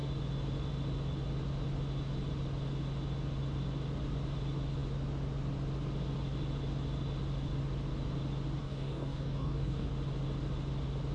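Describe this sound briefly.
Helicopter in flight: a loud, unchanging drone with a strong low hum and a faint high whine above it.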